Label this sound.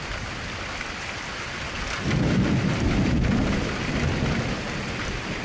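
thunderstorm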